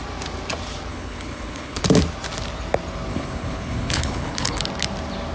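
A few sharp knocks and clicks of handling: the loudest about two seconds in with a short ring, a sharper click a second later, then a few lighter ticks, over a faint steady hum.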